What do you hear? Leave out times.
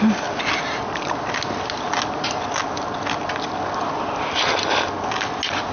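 Close-up eating sounds: chewing and biting, with a spoon and utensils clinking now and then against stainless steel bowls and cups, a few of the clinks ringing briefly.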